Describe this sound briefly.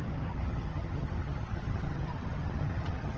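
Road traffic on a busy city street.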